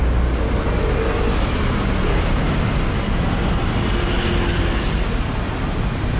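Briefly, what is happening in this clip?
Steady low rumble of road traffic and car engines running nearby, with no single event standing out.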